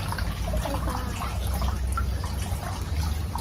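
Water dripping and trickling from a bather's hand and arm back into the water of a wooden outdoor bath tub, a scatter of small plinks over a steady low rumble.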